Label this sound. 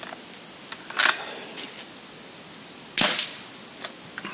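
air rifle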